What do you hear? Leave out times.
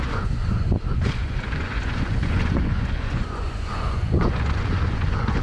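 Wind buffeting the microphone of a camera riding on a downhill mountain bike at speed, a steady low rumble mixed with tyre and trail noise, with scattered knocks as the bike rattles over the rough dirt trail.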